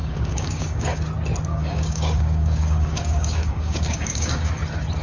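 A Siberian husky and a yellow Labrador puppy playing tug of war with a rope toy: collar tags jingling and scattered scuffling clicks as they pull, over a low steady hum.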